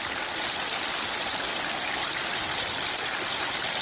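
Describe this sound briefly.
Heavy rain falling steadily on broad leaves.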